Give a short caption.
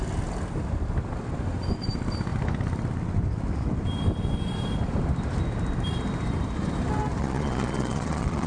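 Motorcycle on the move: a steady rush of wind over the microphone mixed with engine and road noise.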